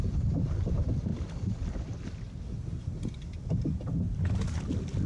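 Wind buffeting the microphone: a rough, uneven low rumble with irregular gusty spikes.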